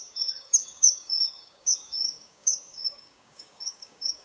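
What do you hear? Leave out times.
A sequence of bird calls. First, a few croaks from a common raven.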